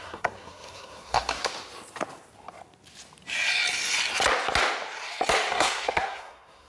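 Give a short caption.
A tapping block being struck hard to knock vinyl plank locking joints together: runs of several sharp knocks, with stretches of rubbing noise between them.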